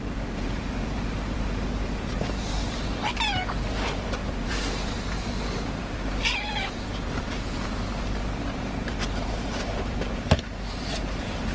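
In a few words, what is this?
cat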